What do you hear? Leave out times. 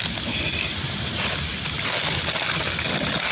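Open wood fire of twigs and dry grass crackling under a pan of cooking noodles, with many small irregular pops and snaps.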